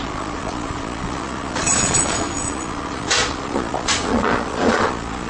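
A cat working at a tin with its paws: a scraping rattle of the tin about two seconds in, then a few sharp knocks and clicks over the next two seconds, the first the loudest.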